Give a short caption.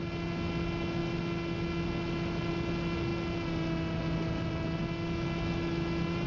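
Brushless electric motor and 10x7 propeller of a 1.8 m foam FPV plane, heard from the camera on board, holding one steady pitch under a rush of wind noise.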